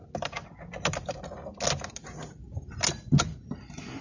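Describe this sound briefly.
Car keys jangling and clicking as the ignition key is put in and turned to the on position: a string of sharp clicks and rattles.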